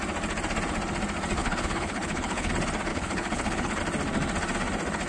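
Preet 6049 tractor's direct-injection diesel engine running steadily.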